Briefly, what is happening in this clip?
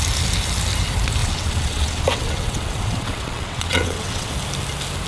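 A cornmeal and sunflower-seed cake frying in oil over an open fire.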